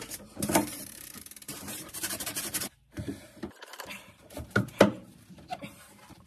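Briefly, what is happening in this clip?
Hands and tools working on central heating pump fittings.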